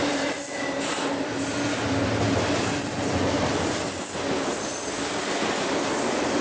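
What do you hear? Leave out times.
Loaded double-stack intermodal well cars of a BNSF freight train rolling past at close range.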